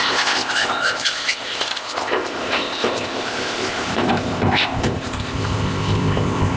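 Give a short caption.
Caterpillar 320C excavator's six-cylinder diesel engine working under hydraulic load as it digs and swings.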